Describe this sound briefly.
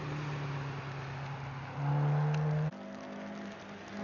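Two rally cars passing at speed on a wet gravel stage, one after the other. Each engine note rises as the car approaches and falls away as it goes by, with tyre and gravel noise. Short snatches of steady engine sound cut in and out abruptly between the passes.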